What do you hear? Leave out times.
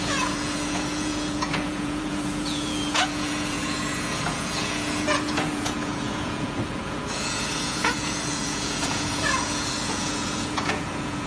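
Automatic melamine tableware edge-grinding machine running.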